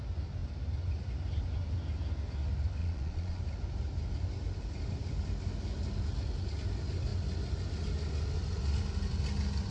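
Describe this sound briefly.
Engines of slow parade vehicles passing close by.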